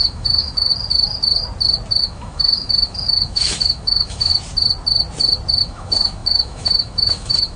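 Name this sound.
insect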